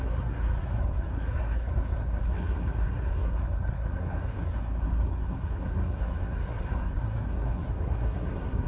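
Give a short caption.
Semi truck's diesel engine running steadily while driving, with road and tyre noise: a constant low rumble with steady engine tones over it.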